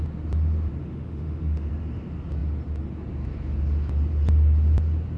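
Loud, uneven low rumble of outdoor background noise on the nest-box microphone, with a scattering of faint sharp clicks.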